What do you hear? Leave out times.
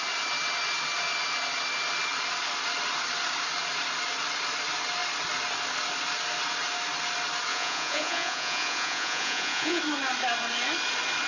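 Geepas electric meat grinder running steadily as onion pieces are fed through and minced.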